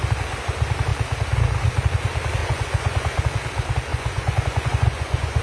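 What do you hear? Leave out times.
Fireworks display: a dense, continuous rattle of fireworks cakes and shells launching and bursting.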